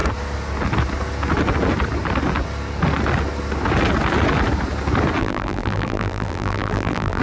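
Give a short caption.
Fountain powerboat running at full throttle over open water: the engine's drone lies under heavy, gusting wind noise on the microphone.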